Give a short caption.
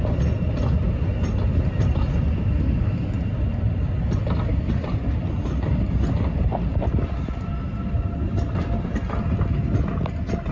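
Class 40 diesel-electric locomotive's English Electric 16-cylinder engine working as it pulls away.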